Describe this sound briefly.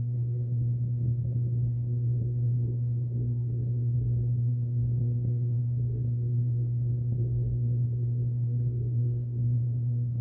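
A steady low hum that holds the same pitch and level throughout.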